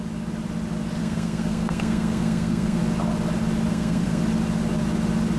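A steady low machine hum, with a faint click about one and a half seconds in.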